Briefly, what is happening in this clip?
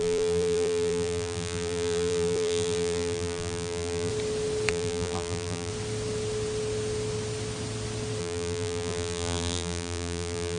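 Metal singing bowl's single ringing tone dying away.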